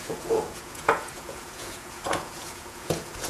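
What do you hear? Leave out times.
Light clicks and taps as the metal and plastic parts of a disassembled GM cruise control vacuum servo actuator are handled while leftover dirt is cleaned off them.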